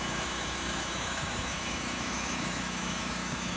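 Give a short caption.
Wood-Mizer LT40 portable band sawmill running: its engine runs steadily while the band blade saws lengthwise through a log, a constant mechanical drone with a hissing cutting noise over it.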